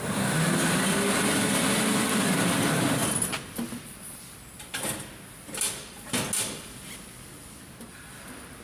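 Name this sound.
test stand rollers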